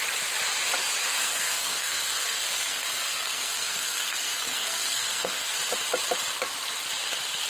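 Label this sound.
frying bacon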